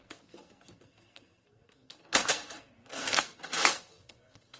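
A Nerf sniper-style foam-dart blaster being primed and fired: sharp plastic clacks about two and a half seconds in, then two longer clattering sounds of the mechanism a little over half a second apart, and another sharp clack at the very end.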